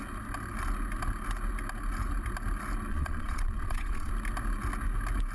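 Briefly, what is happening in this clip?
Steady low rumble of wind and road vibration on the microphone of a camera riding on a moving bicycle.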